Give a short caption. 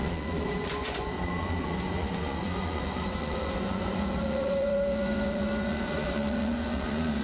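A modern low-floor electric tram heard from inside while running.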